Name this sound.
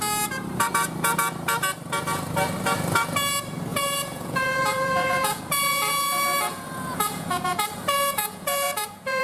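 bus horn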